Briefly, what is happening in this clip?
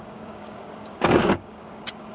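Hammer blows on the sheet steel of a 1953 Chevy truck's rear fender, roughing out its dents. The blows come in short bursts of rapid strikes with pauses between, over a faint steady hum.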